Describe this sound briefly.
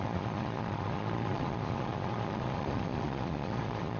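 Boat engine running at a steady, unchanging speed: a constant low hum with a steady tone, over wind and water noise.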